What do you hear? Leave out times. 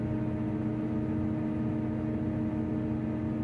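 Volvo B9TL double-deck bus heard on board: the engine and its loud cooling fan whine steadily in several held tones.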